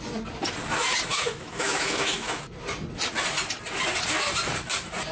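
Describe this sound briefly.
Inflated latex twisting balloons squeaking and rubbing against each other and against hands as they are bent, twisted and locked together, in a run of irregular short squeaks.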